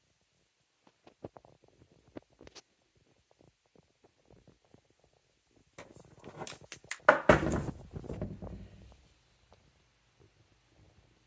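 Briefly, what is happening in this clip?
Handling noise: faint scattered clicks and small knocks of hands moving about a rifle.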